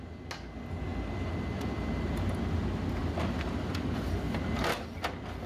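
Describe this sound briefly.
Scattered sharp clicks and knocks of plastic printer panels and a screwdriver being handled while an Epson inkjet printer is taken apart, over a steady mechanical hum.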